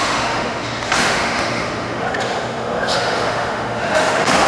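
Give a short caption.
Badminton rackets striking a shuttlecock during a rally.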